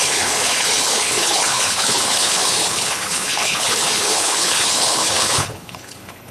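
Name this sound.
water tap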